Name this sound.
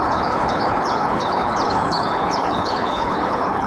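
bird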